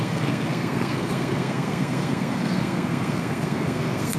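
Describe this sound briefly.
Outdoor city-park ambience.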